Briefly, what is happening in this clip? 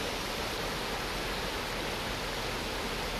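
Shallow forest river rushing and splashing over rocks in a steady rush of water.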